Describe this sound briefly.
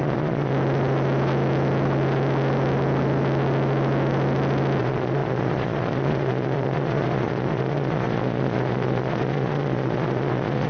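Helicopter in flight heard from inside the cabin: a loud, steady drone of rotor and engine, a constant low hum under an even rushing noise.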